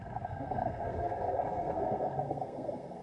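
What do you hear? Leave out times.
Scuba regulator breathing heard underwater.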